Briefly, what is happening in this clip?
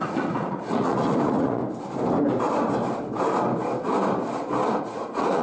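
Hand rip saw.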